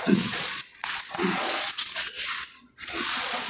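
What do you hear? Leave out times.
A woman blowing air out hard through pursed lips between mouthfuls of roast chicken, in several long hissing breaths, with faint chewing under them.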